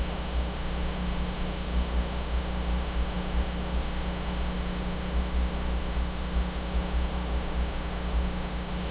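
Steady electrical hum from a wildlife camera's audio feed: several fixed low tones over a constant hiss, unchanging throughout.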